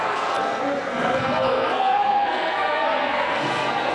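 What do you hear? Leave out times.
Live gym sound of a high school basketball game: a basketball bouncing on the hardwood court amid the shouting voices of players and spectators in a large gymnasium.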